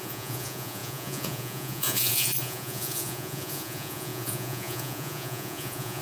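Fried masal vadai being crumbled by hand into a bowl of sundal: soft crumbling with small clicks, and a brief clink about one and a half seconds in, over a steady low hum.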